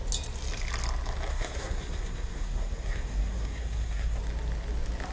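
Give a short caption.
Turkish coffee pouring from two metal cezves into a glass, a faint steady trickle of liquid.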